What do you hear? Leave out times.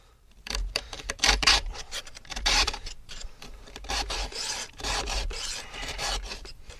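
Round chainsaw file being pushed across the cutter teeth of a 3/8-pitch saw chain: a long series of rasping file strokes in quick succession.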